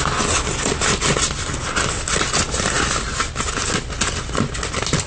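Cash and paper envelopes in a ring budget binder being handled: soft rustling and crinkling of paper with scattered light clicks and taps as a bill is tucked into an envelope and the binder's pages are turned.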